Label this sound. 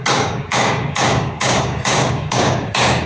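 hammer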